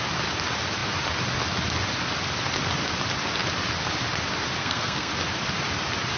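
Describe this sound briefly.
Steady rain on a surface, laid together with a wood fire burning in a fireplace; a dozen or so sharp crackles and pops from the burning logs stand out at irregular intervals.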